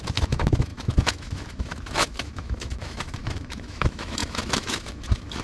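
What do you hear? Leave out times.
Hands working inside an open wall cavity: fiberglass insulation and drywall debris rustling and crackling as they are pulled out.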